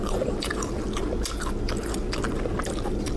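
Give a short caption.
Close-miked chewing and biting of spicy braised chicken parts and beef skin: a steady stream of small crunchy clicks and wet chewing, with a steady low hum underneath.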